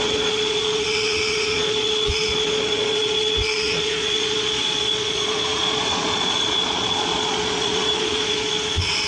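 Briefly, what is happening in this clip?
Bosch 18 V cordless wet/dry vacuum running at full speed with a steady high whine.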